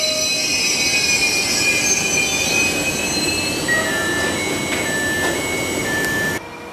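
PKP Intercity passenger coaches rolling slowly along a curved platform track: a steady rumble of wheels on rail, with high, steady squealing tones that come and go. The sound cuts off abruptly about six and a half seconds in.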